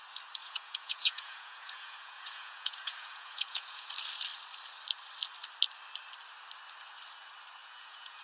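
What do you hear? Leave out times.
Great tits pecking at peanuts through a mesh feeder bag: irregular quick taps and clicks, with a few short high chirps scattered among them.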